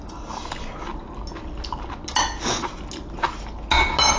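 Metal chopsticks and bowls clinking during a meal: a few light taps, a sharp click a little past two seconds in, and two loud ringing clinks of metal on ceramic near the end.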